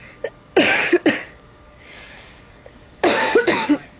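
A person coughing close to the microphone: two bouts about two seconds apart, each of two quick coughs.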